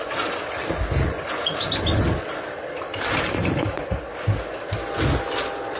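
European goldfinch fluttering its wings in a small wire cage, in soft irregular bursts, with a couple of faint high chirps about two seconds in.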